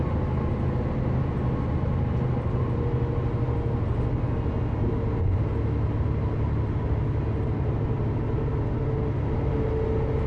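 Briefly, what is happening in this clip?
Mercedes-Benz O405GN² articulated bus under way.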